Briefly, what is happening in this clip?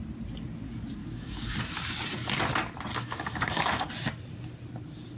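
A picture book's paper pages being turned and handled.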